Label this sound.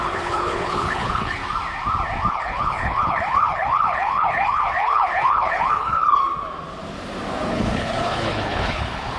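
siren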